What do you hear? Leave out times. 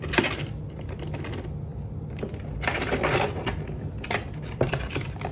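African grey parrot chewing and tearing at cardboard and a wooden stick with her beak: irregular sharp clicks and crunching, rustling stretches, over a steady low hum.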